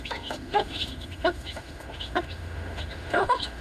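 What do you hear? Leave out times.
Mother hen clucking in short repeated calls among her brood, with a few louder calls standing out now and then.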